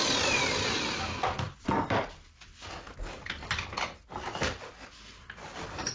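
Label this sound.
miter saw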